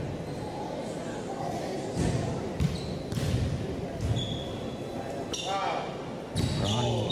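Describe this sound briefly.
A basketball bouncing on a hardwood gym floor, with irregular sharp strikes and a few short high squeaks, in a large echoing hall.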